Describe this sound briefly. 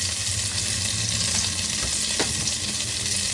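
Butter sizzling softly as it melts in a stainless steel pan, a faint even hiss over a steady low hum.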